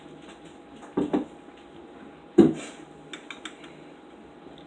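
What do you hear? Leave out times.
Steel knife and fork scraping and clicking against a ceramic dinner plate while steak is cut.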